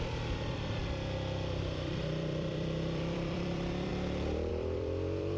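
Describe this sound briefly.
Ducati 1299 Panigale's V-twin engine heard from onboard at speed on a race track.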